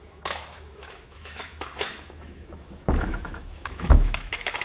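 Footsteps and handling noises on a wooden stage, with a heavy thump about four seconds in as he gets down by the stool, then a quick run of small sharp clicks near the end as a cassette is handled at a portable tape recorder.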